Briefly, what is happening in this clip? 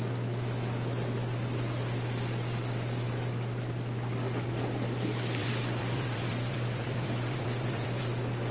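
Ocean waves washing in.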